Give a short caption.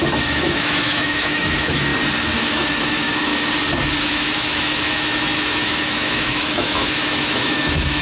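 Enkar UV-VA barrel-top wet/dry chip suction machine (220 V, 3 kW) running steadily.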